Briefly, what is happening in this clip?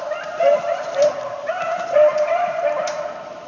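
A pack of rabbit-hunting dogs baying in overlapping short cries while running a rabbit's trail.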